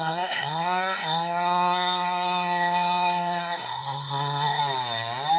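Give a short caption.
Chainsaw cutting through a felled coconut palm trunk, its engine pitch dropping again and again as the chain bites under load and climbing back between cuts.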